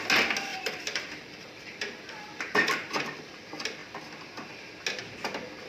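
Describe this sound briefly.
Scattered plastic clicks and knocks from an HP M1005 MFP laser printer's casing being handled and a rear cover panel fitted and pressed into place.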